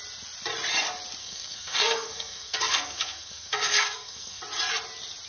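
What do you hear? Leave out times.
Metal spatula strokes scraping across the hot steel top of a Blackstone griddle.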